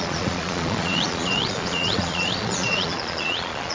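A bird singing a run of six quick upswept whistled notes, about two and a half a second, starting about a second in, with fainter high twittering, over quiet outdoor ambience.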